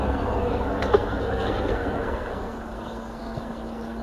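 Outdoor ambience on an action-camera microphone: low wind and handling rumble that eases off after a couple of seconds, one sharp click about a second in, and faint bird chirps. A steady low hum sets in near the end.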